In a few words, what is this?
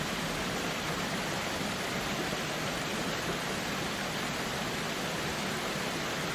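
waterfall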